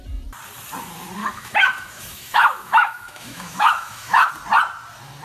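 Corgis barking sharply at a running vacuum cleaner, about seven barks in quick succession, over the cleaner's steady hiss.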